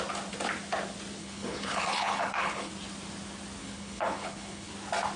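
Soft clinks and taps of small glass spice containers being handled, with a short scraping stretch about two seconds in, over a faint steady hum.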